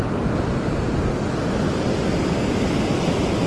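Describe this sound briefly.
Surf breaking and washing on a sandy beach, heard as a steady rushing noise, with wind on the microphone.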